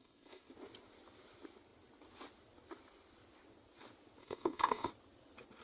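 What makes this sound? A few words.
leaves rustling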